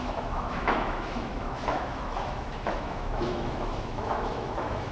minsk, october square, perechod II - minsk, october square, perechod
Minsk, Belarus, 20 August 2009, 20:40